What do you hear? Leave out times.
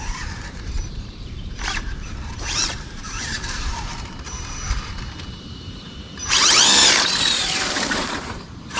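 Drag Race Concepts DR-10 RC drag car launching.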